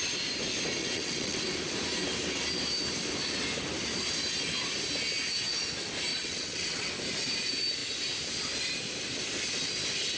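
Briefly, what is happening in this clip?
Loaded coal hopper cars rolling steadily past on the rails, a continuous rumble of wheels and cars, with a thin high wheel squeal against the rail that comes and goes.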